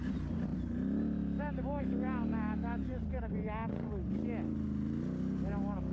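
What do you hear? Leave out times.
Can-Am ATV engine running under way.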